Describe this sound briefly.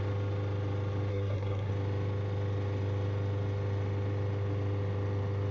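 Sailboat's auxiliary engine running at a steady speed while motoring, a constant low drone.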